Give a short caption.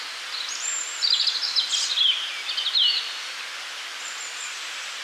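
Spring birdsong chorus: several small songbirds singing in quick trills and short chirping phrases, overlapping and coming one after another, over a steady background hiss.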